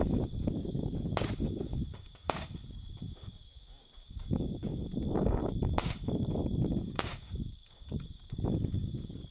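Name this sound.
gunshot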